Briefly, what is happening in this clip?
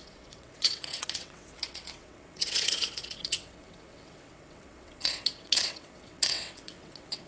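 Go stones clicking and clattering on a wooden board as they are picked up, slid and set down by hand in an irregular run of sharp clicks and quick little clusters.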